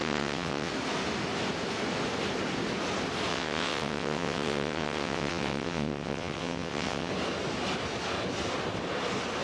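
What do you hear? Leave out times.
Freight train of tank wagons rolling past, a steady rumble of wheels on rail with faint wheel clicks.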